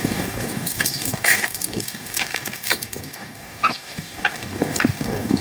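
Metal fastening of a wooden picket gate being worked by hand: a string of sharp clicks and short ringing metallic clinks, the sharpest near the end, as the gate is unfastened and opened.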